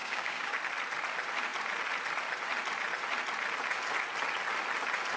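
Applause: many hands clapping at an even, steady level, starting suddenly.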